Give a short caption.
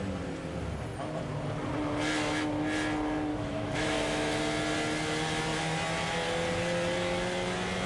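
Spec Miata race car's four-cylinder engine heard from inside the cockpit, under racing load.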